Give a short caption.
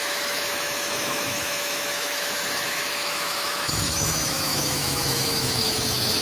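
Bosch angle grinder cutting into a Harley Sportster exhaust pipe to remove the crossover pipe stub. Its motor whine holds steady and sags in pitch a few times as the disc bites into the metal, over a continuous grinding rasp.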